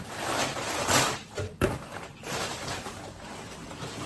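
Cardboard shipping box and packing paper being handled: rustling and scraping, with a sharp knock about one and a half seconds in.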